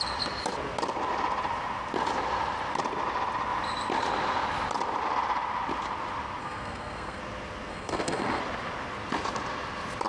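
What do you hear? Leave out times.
Tennis balls being struck by rackets and bouncing on an indoor court.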